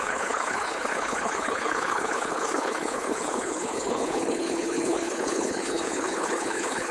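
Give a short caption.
Radio-controlled model trucks crawling through mud, their motors and gearboxes giving a steady whine that shifts a little in pitch.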